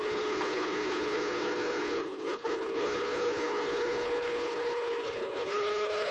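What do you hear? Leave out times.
Steam whistle of the Willamette geared steam locomotive sounding a chord of several tones.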